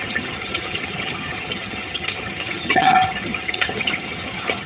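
Hot oil sizzling and crackling faintly as banana-flower fritters deep-fry in an aluminium karahi. About three seconds in, a sharp metallic clang rings briefly as the metal slotted spoon knocks against the pan.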